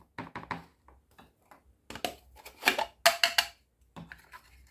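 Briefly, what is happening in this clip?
Wooden toy knife and toy food knocking on a small wooden cutting board, with pieces of plastic play food and cookware being handled and set down: an uneven string of taps, clacks and thunks.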